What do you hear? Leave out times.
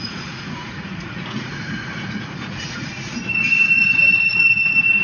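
Freight train of covered hopper cars rolling slowly past, a steady rumble of wheels on rail heard from inside a car.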